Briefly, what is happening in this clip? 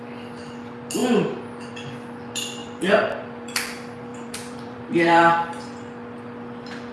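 A metal fork clinking and scraping on a ceramic plate as food is cut on it, the clicks sharp and briefly ringing.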